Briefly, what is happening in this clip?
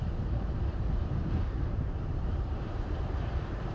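Steady low rumble of wind and tyre noise while riding a bicycle along a paved path.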